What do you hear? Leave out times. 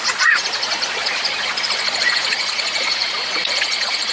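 Female white-rumped shama (murai batu) calling in bursts of quick chattering notes and rising and falling whistles.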